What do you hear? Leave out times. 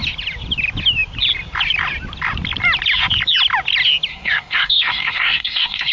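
Purple martins calling at the entrance of a nesting gourd: a rapid, unbroken stream of chirps and gurgling notes.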